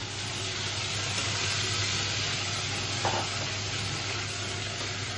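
Food frying in a hot pan, a steady sizzle, with one short knock about halfway through.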